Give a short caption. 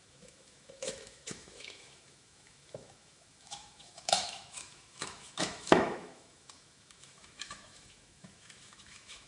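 Large kitchen knife cutting through a whole raw chicken on a plastic cutting board: irregular slicing, snipping and knocking sounds.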